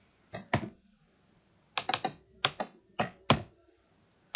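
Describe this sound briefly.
Typing on a computer keyboard.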